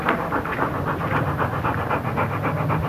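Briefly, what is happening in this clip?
A Rottweiler panting fast and regularly, open-mouthed.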